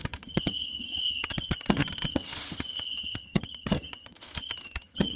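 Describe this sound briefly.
Fireworks display.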